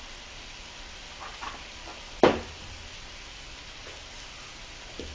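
Pork sizzling on a griddle, a steady hiss. A single sharp thump comes about two seconds in, with a few faint knocks around it.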